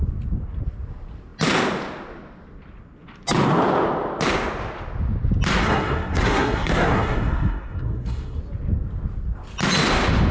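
.22 pistol firing single shots, about eight in all, at uneven gaps of half a second to three seconds. Each crack is followed by a ringing echo.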